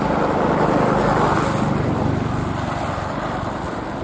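Rushing noise of a passing vehicle that swells about a second in and then slowly fades.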